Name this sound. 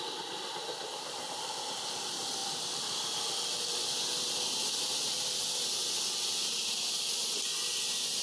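hiss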